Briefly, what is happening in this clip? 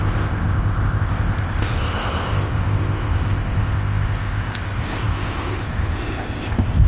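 Steady low wind rumble on the microphone of a camera carried on a walk outdoors, with several short hissing breaths from the walker.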